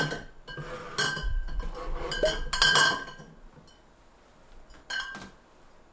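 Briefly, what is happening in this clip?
Glassware and metal bar tools clinking and knocking as they are handled and set down: a string of sharp clinks, some ringing briefly.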